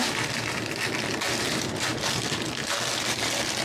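Clear plastic packaging bag crinkling irregularly as it is opened and handled, over a steady hiss of heavy rain pouring.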